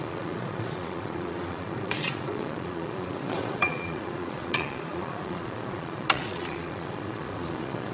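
A metal spoon clinking against a glass jar as thick jam is scooped and scraped into it: about five separate clinks, a couple with a short ring.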